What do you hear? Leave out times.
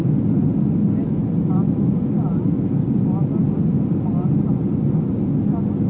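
Steady roar of a Boeing jet airliner's engines and rushing air heard inside the passenger cabin during the descent on final approach, with faint passenger chatter beneath it.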